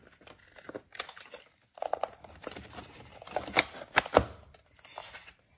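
Plastic overhead-console trim parts being handled and pushed together: scattered light clicks, taps and rustles, with two sharper clicks about four seconds in as the small tabs go into their holes.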